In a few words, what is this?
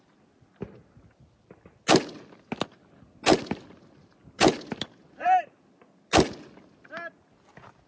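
rifle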